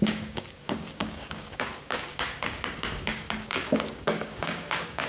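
Plastic spatula tapping and pressing a mashed tofu mixture flat in a plastic food container: a steady run of light taps, about three a second.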